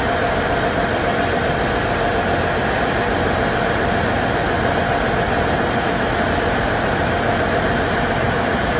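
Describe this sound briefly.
Diesel railcar idling, a steady, even drone.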